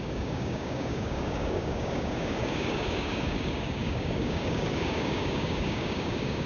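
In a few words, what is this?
ocean waves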